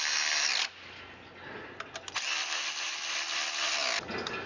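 Cordless electric ratchet whirring as it runs a bolt on the underside of an automatic transmission. There are two runs: the first stops about a second in, and the second lasts a little under two seconds and ends near the end.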